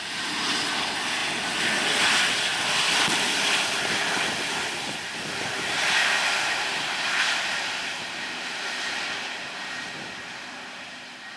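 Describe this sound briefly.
Pratt & Whitney PW1100G geared turbofans of an Airbus A321neo at takeoff thrust during the takeoff roll.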